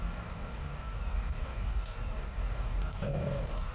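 Computer mouse clicks. There is a single sharp click about two seconds in, then a quick run of three or four near the end, over a faint steady hum.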